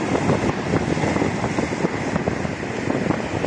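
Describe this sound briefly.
Rough sea surf breaking and washing over concrete rubble at the shoreline, a steady unbroken rush, with strong wind buffeting the microphone.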